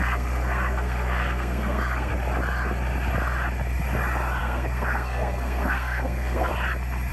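Compact vacuum excavator running, its suction pipe drawing soil out of a hole: a steady low machine hum with an uneven rushing of air and soil through the pipe that swells and fades.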